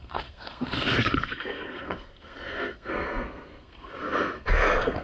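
Rustling and crackling of leaves, twigs and moss as a hand picks a mushroom from the forest floor, in short scattered bursts, with one louder thump near the end.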